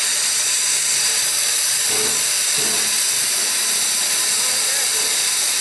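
Steady hiss of steam escaping from a standing 4-4-0 steam locomotive, the replica of Central Pacific No. 63 'Leviathan'.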